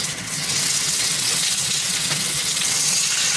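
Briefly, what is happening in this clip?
Onions frying in a pan.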